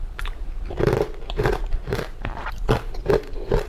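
Ice being crunched and chewed in the mouth, close to the microphone: sharp crunches about twice a second, some louder than others.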